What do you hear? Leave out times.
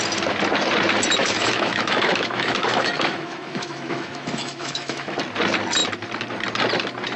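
Irregular clattering and rattling of a party of men moving on foot with muskets and gear, with scattered men's voices.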